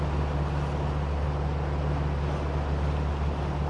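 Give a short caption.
A boat's motor runs at a steady, unchanging pitch, with a low drone under an even hiss of wind and water.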